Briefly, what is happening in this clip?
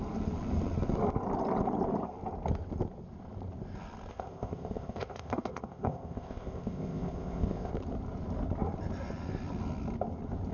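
Mountain bike riding fast over a dirt singletrack trail: tyres rolling over packed dirt and leaves in a steady rumble, with frequent knocks and rattles from bumps in the trail.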